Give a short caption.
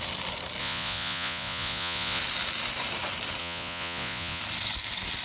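Bacon-wrapped burger onion rings sizzling on the grate of a charcoal kamado grill, a steady hiss.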